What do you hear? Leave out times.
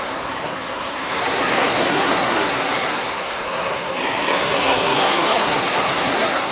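Small waves breaking on a sandy beach and washing up the shore.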